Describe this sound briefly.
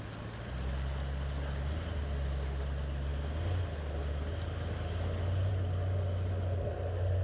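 Four-wheel-drive vehicle's engine running at low revs while driving a rough off-road track, its low note shifting up and down with the terrain.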